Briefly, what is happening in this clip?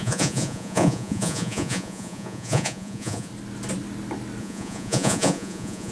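Scattered knocks and clatter of rod, reel and gear in a boat as mackerel are jigged.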